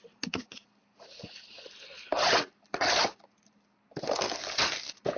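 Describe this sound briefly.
Sealed hobby box of 2013-14 Titanium hockey cards being opened by hand, with wrapper and cardboard tearing, scraping and rustling. Short clicks and rustles come first.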